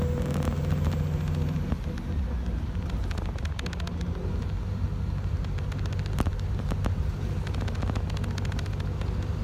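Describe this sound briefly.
Interior sound of a city bus driving: a steady low engine and road rumble with frequent rattles and clicks from the body.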